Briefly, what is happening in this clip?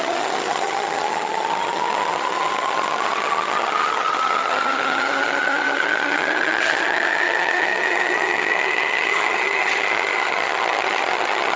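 A Tokyu 8500 series electric train pulls out of an underground station.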